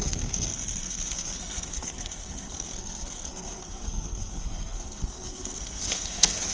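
Fishing reel being cranked, its gears clicking, over a steady low rumble. Near the end the hooked brown trout thrashes and splashes at the surface.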